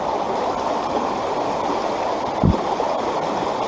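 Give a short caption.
Rushing stream: a steady wash of shallow water running over rocks in a riffle, heard close to the surface.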